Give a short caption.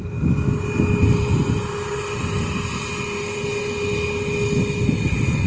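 Aircraft engines running: a low rumble with a steady whine over it.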